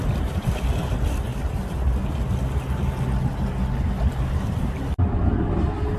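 Waterfront ambience: wind noise on the microphone over lapping water, with a steady low rumble. About five and a half seconds in it cuts abruptly to a different steady low hum carrying a faint steady tone.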